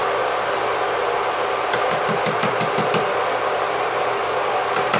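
Two short runs of light, rapid clicks, about two seconds in and again near the end, over a steady background hiss.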